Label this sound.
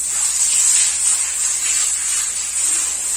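shower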